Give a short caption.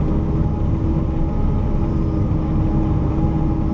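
JCB 4CX backhoe loader's diesel engine and drivetrain running steadily while driving, heard from inside the cab: a low drone with several steady whining tones over it.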